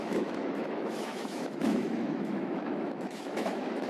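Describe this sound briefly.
New Year's Eve fireworks going off without a break: a dense run of bangs and crackling, with a few short whistles.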